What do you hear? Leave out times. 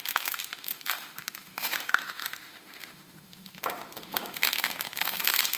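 Thin clear plastic wrapper crinkling as it is handled by hand and torn open.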